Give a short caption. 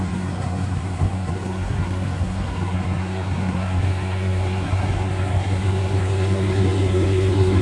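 Maxxi Bimo NDR 102L rice combine harvester's engine running steadily under load as it harvests.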